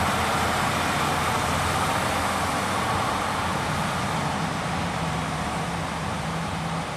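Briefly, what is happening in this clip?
Class 150 Sprinter diesel multiple unit pulling away.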